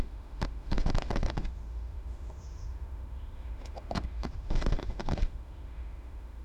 09:29 Berlin Buch, Lietzengraben - wetland ambience. Bird pulling fake fur from the microphone's wind protection.
Deutschland, 16 April 2022, 09:29